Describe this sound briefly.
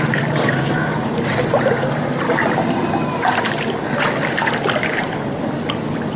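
Shallow pond water splashing and trickling as a person wades through it and sweeps a long-handled hand net.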